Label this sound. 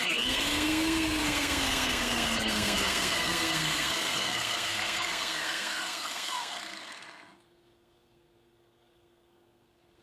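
magnetic drill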